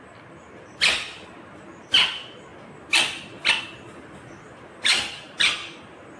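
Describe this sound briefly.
Indian ringneck parakeet giving short, harsh squawks.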